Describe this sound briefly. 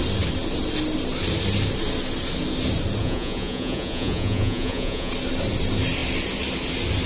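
Finger millet (ragi) grains roasting in a steel kadai, giving a steady high sizzling hiss. A spoon stirs and scrapes the grains against the pan now and then.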